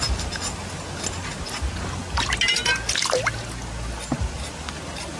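Water dripping and splashing as hands work a plucked duck carcass with a knife in shallow stream water. A short louder spell of splashing comes about halfway through.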